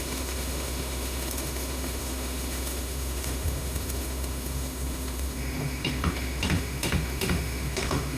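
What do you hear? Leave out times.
Potato-yeast doughnut rings deep-frying in hot oil in a pan, with a steady sizzle.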